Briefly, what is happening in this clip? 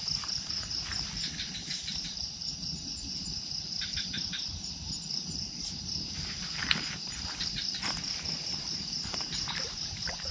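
A chorus of night insects, crickets trilling in a fast steady pulse, with a few faint knocks and a low rumble underneath.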